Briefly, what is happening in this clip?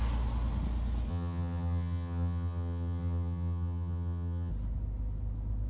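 Scania S500 truck running steadily on the road, a low engine hum under road and tyre noise.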